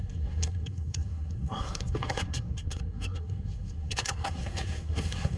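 Light metallic clicks and scrapes of a steel pick working in a crankshaft position sensor bore to dig out the old O-ring, loudest a little past the midpoint, over a steady low hum.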